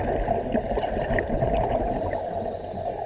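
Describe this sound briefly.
Scuba breathing heard underwater.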